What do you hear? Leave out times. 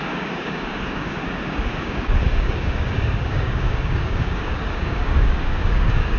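Steady rushing of river rapids.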